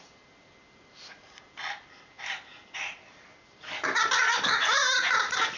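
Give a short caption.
Boston Terrier growling and barking in rough play over a toy.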